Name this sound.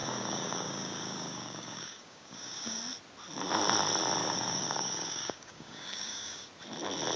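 child snoring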